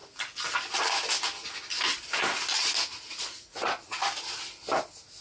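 Paper pages of a spiral-bound printed journal being turned by hand: a run of short, irregular papery swishes and rustles that die away near the end.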